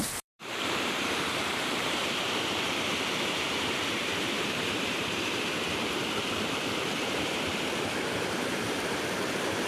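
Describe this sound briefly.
Steady rush of fast-flowing floodwater, a swollen stream churning over rocks and grass.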